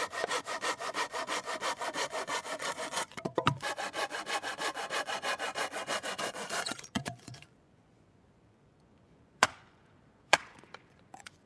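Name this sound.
wood sawing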